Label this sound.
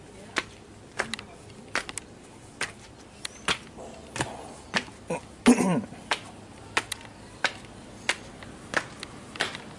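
footsteps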